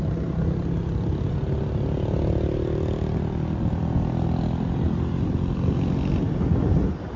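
Motor scooter engine running at road speed with road and wind noise. The loud engine drone falls away suddenly about six and a half seconds in, leaving quieter road noise.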